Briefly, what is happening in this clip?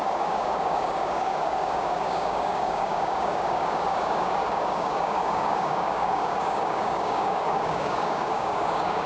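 SEPTA Market–Frankford Line subway train running past an underground platform: the rumble of wheels and cars.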